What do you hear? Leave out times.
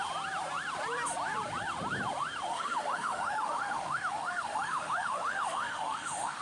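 Several emergency vehicle sirens sounding at once, rapid up-and-down yelps overlapping, with slower falling wails among them.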